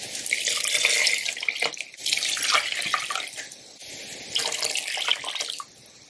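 Broth and water poured from a glass into a slow cooker of tomatoes and beans, splashing in three pours with short pauses between.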